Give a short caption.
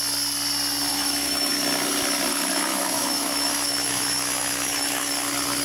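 Align T-Rex 600 radio-controlled helicopter running with a steady whine from its rotor and drive, through flight and a landing on grass.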